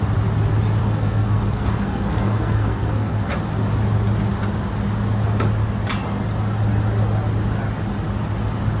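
Steady low hum and hiss of a street-food griddle stall, with electric fans running. A few sharp clicks of metal utensils on the round iron griddle plates come about three and a half seconds in and twice around five and a half seconds in.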